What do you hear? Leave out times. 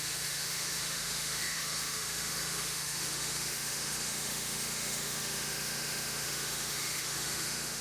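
Homemade band sawmill running, its blade cutting through a wadang log: a steady machine hum under a hissing rasp of sawing, dipping briefly several times.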